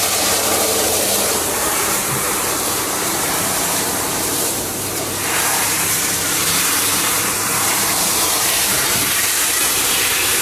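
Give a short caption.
Handheld shower head spraying water onto a dog's wet coat during a bath: a steady rushing hiss that swells and eases as the spray moves.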